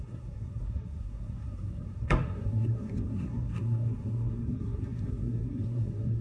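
A steady low rumble, with two sharp clicks about two seconds in and again near the end, as the screws holding the plastic cover of a pressure washer trigger gun are worked loose by hand.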